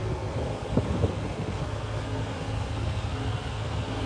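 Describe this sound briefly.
Takeuchi TB216 mini excavator's diesel engine idling steadily.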